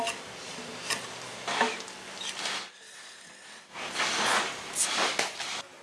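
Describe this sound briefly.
A string of sharp taps and knocks on wood and metal.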